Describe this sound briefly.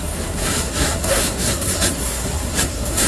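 Black marker nib scratching across paper in quick, repeated hatching strokes as the lines of a branch are inked, with a single knock late on.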